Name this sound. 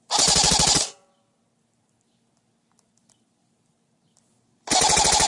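airsoft gun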